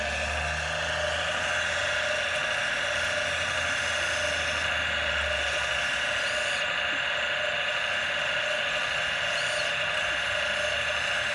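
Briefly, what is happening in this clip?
Huina radio-controlled excavator's small electric motors and gearboxes whining steadily as the boom, arm and bucket work and the upper body swings round; the pitch of the motors shifts now and then.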